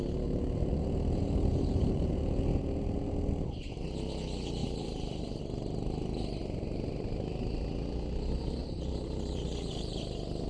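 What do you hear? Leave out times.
Go-kart engine heard from on board at race pace, its pitch climbing and falling again and again as the kart speeds up and slows, with a couple of brief drops in revs.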